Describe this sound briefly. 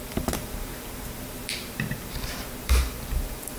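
Scattered light computer mouse and keyboard clicks, a dozen or so spread irregularly.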